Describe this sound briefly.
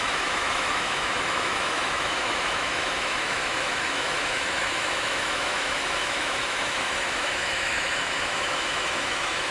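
Hand-held gas torch burning with a steady hiss, its flame heating a pump shaft sleeve so the sleeve can be driven off the shaft.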